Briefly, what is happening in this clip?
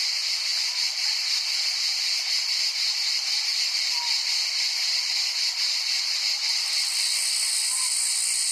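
Steady high-pitched hissing noise with no low end.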